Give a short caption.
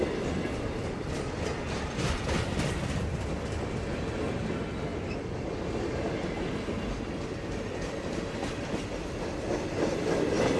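Freight cars of a CSX train rolling steadily past, wheels rumbling and clacking over the rail.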